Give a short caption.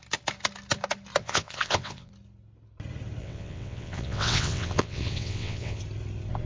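Car tyre rolling over a plastic toy guitar.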